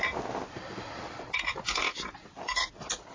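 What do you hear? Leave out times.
Makeup brushes being set down one after another on a glazed ceramic plate, their handles and metal ferrules clinking against it in a series of short, sharp clinks.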